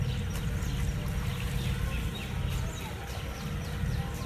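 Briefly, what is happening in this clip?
Birds chirping in short, scattered calls over a steady low rumble and a faint steady hum.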